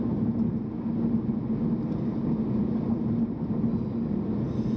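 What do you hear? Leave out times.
Car driving at freeway speed, heard from inside the cabin: steady road and engine noise with a constant low hum under the sound of the tyres.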